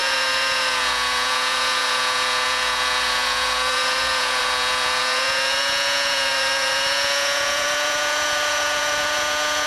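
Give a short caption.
A 600-size nitro RC helicopter's glow engine running in flight, a loud, steady, high-pitched whine.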